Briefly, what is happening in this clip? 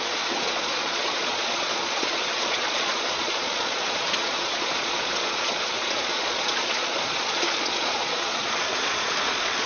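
Steady rush of a flowing forest stream.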